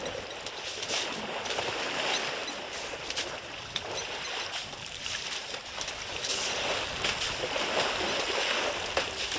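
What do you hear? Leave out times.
African elephants, adults and calves, wading and splashing in shallow muddy water, a steady rising and falling slosh with many small splashes. Birds call in the background.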